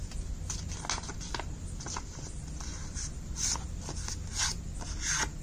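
A sheet of paper crinkling and rustling in short, scattered rustles as a paper triangle is folded in half and creased by hand, with one sharp crackle a little over half a second in.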